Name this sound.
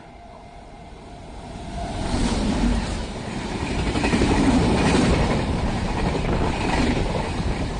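passing train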